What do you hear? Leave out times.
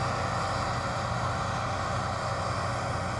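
Massey Ferguson Cerea 7278 combine harvester running close by while threshing winter barley: a steady, unbroken drone of engine and threshing machinery, with a few faint steady tones over it.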